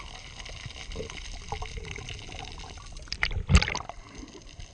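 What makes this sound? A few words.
water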